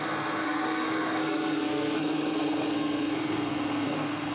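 Concrete boom pump truck's engine and hydraulics running steadily, a constant mechanical drone.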